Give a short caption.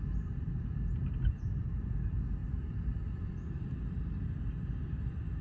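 Car cabin noise while driving: a steady low rumble of road and engine.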